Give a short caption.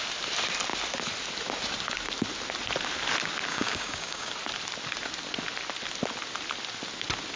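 Rain falling, with many separate drops ticking sharply close by at irregular moments.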